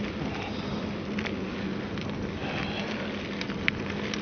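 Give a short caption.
Mountain bike rolling along a trail.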